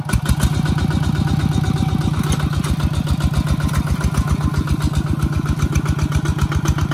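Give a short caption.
Single-cylinder diesel engine of a Kubota ZT155 Plus walking tractor chugging steadily under load while pulling a disc plough.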